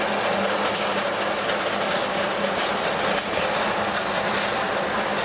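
Paper tube winding machine running: a steady, loud mechanical din with a low hum, and one sharp click a little past halfway.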